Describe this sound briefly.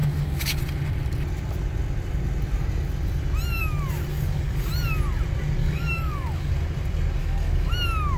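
Young kittens mewing.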